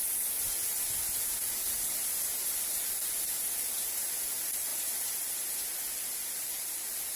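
Heavy rain falling steadily from a hurricane, a dense even hiss with a few faint taps.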